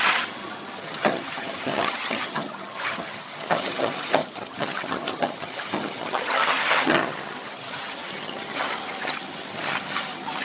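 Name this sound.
waves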